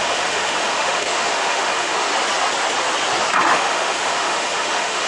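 Shallow stream running over rocks, a steady rushing hiss. About three and a half seconds in, a single sharp knock with a brief rattle after it.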